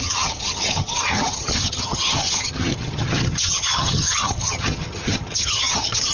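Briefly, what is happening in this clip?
Frost-covered ice being bitten and crunched right at a clip-on microphone held by the mouth: a dense run of crisp crackling crunches.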